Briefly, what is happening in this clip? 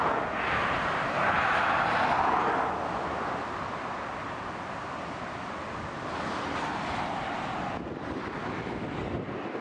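Motorway traffic passing: the tyre and engine noise of lorries and cars rises and fades as each vehicle goes by, in several separate swells.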